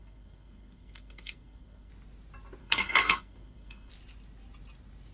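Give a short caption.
Handling noise from the soap dispenser's hard plastic motor housing and small DC motors: scattered light clicks and taps.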